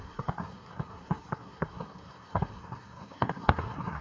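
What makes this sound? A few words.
fireworks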